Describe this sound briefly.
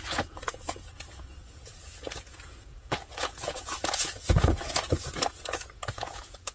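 Paper pages and card of a handmade journal rustling and flapping in irregular bursts as they are handled and leafed through.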